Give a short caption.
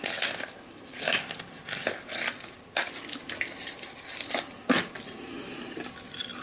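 Plastic water bottle crinkling and clicking as it is handled and its cap twisted.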